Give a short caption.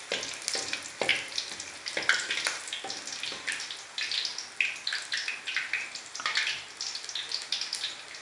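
Aromatics and whole spices sizzling in hot oil in an aluminium wok, with irregular pops. A wooden spatula stirs and scrapes against the pan.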